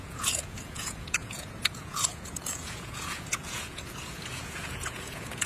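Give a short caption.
Roasted tamarind beetles crunching and crackling as they are chewed and scooped up by hand: an irregular scatter of short, crisp clicks.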